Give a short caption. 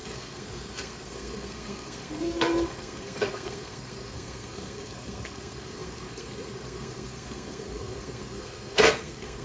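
A pot of stew cooking on low heat with a steady sizzle, and now and then a utensil clinking and knocking against the pot or a bowl.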